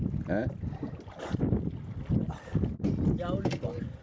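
Wind buffeting the microphone and choppy water around a small open fishing boat, a gusty, uneven rumble, with two short voice calls, one about half a second in and one near the end.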